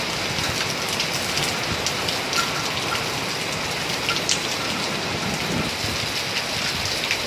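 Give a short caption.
Heavy typhoon rain pouring steadily in a dense, even hiss, with a few brief low rumbles rising and fading under it.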